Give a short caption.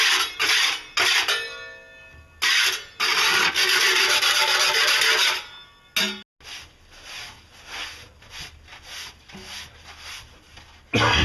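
Rough scraping and rubbing on a tiled mortar sink.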